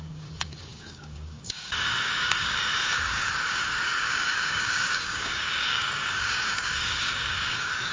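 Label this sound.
gas torch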